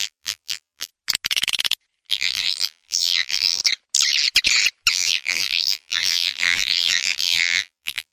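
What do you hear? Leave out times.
Swiftlet lure-call recording, the 'suara panggil walet' played to draw swiftlets to nest houses: buzzy, twittering swiftlet chirps alternating with runs of sharp dry clicks.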